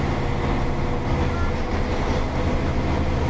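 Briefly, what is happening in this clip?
Karosa ŠM 11 bus's diesel engine running as the bus drives, heard from inside the cabin, with steady road and body noise. The engine note shifts in pitch a few times.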